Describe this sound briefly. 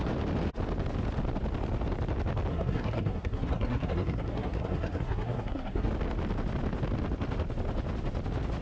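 Bell UH-1 Huey helicopter heard from inside its open-door cabin in flight: loud, steady, rapid blade slap from the two-bladed main rotor over the engine's noise.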